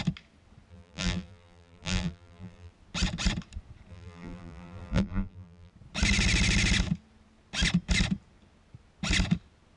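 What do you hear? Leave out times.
Lancer Tactical M4-style airsoft electric gun firing.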